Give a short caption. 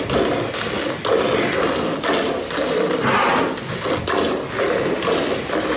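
Cow being milked by hand: quick alternating squirts of milk into a steel pail already full of foamy milk, a steady rhythmic swishing.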